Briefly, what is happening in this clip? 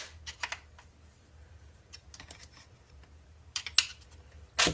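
Scattered clicks, rattles and knocks of plastic and metal RC truck chassis parts being handled and forced into place by hand.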